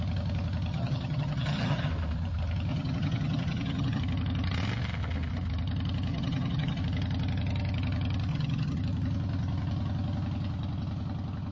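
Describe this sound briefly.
2010 Harley-Davidson Fat Boy's V-twin idling through chrome Vance & Hines Big Shot Staggered exhaust pipes.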